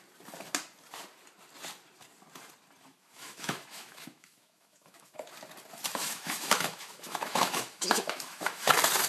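Great Dane tearing and crushing a cardboard box with its mouth: crinkling, crumpling and ripping of cardboard in irregular bursts. Quieter at first, a short pause about halfway, then louder, denser ripping.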